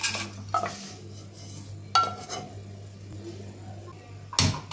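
A kitchen utensil scraping and clinking against a pan as roasted wheat vermicelli is moved out of it: a few short clinks, one ringing briefly, and the loudest knock near the end.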